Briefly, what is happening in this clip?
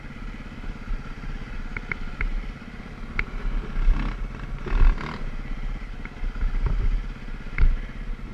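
Off-road motorcycle engine running at low, uneven revs as the bike crawls over a rocky trail, with scattered sharp knocks and clatter from the bike jolting over rocks.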